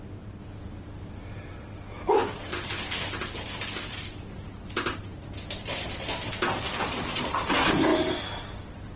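Steel chains hanging from a loaded bench-press barbell rattling and clinking as the bar is lifted and pressed, in two long clattering spells with a short pause between them.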